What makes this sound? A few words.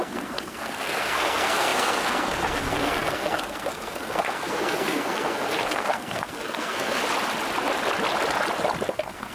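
waves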